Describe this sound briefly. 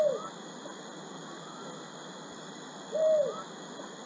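Striated heron call.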